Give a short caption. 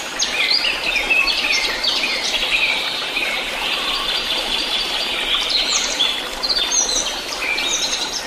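Songbirds chirping and singing: a dense, unbroken run of short, high chirps and trills, several notes overlapping at once.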